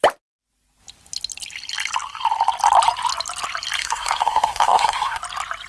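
A short pop, then after a second of silence liquid poured into a glass, splashing and gurgling with bursts of louder pouring.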